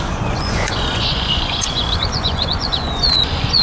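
Birds chirping with quick, high short notes and two falling whistles near the end, over a steady low rumble. Two sharp clicks come within the first two seconds.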